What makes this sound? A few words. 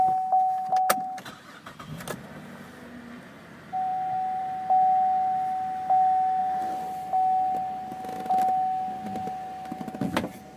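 car warning chime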